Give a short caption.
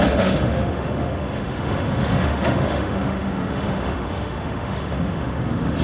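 City street traffic heard from a bicycle: motor vehicles running and passing, with scattered clicks.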